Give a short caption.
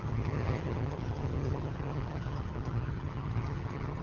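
Street ambience.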